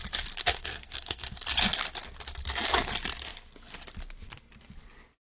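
A 2020 Panini Select football card pack's foil wrapper being torn open and crinkled by hand, a dense crackling that is loudest in the middle and dies away about four and a half seconds in.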